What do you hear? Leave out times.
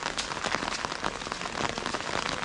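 Steady rain pattering on an umbrella overhead, a dense run of fine drop ticks over an even hiss.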